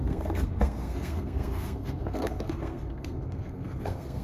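Irregular rustling with small clicks and light knocks, the sound of things being handled, over a steady low hum.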